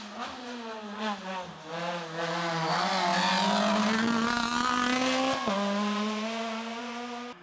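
A small hatchback rally car's engine at full competition pace. The revs rise and fall on the approach to a hairpin, then climb hard as it accelerates out, with one quick upshift about five and a half seconds in before the revs climb again. The sound cuts off abruptly near the end.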